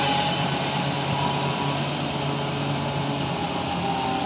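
Diesel engine of a wheel loader running steadily as it drives along a dirt road, with a steady whine over the engine noise.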